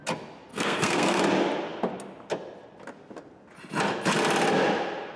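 Cordless impact wrench hammering in two bursts of about a second each, undoing bolts.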